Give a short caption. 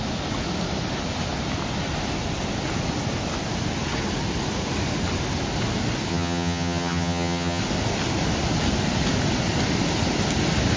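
Steady rushing of falling water from a waterfall on the Merced River, growing gradually louder.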